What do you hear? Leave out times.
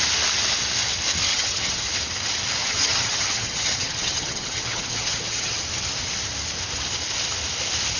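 Dry fallen leaves rustling and crunching as puppies run through them, over a steady high hiss.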